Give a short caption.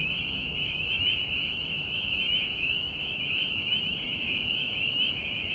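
Dense chorus of spring peepers, small tree frogs, calling continuously: many overlapping high-pitched short rising peeps that blend into one steady, unbroken sound.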